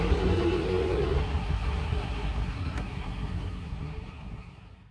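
Traffic noise, a steady low rumble with hiss. A steady two-note tone is held over it for about the first second and a half. The whole fades out near the end.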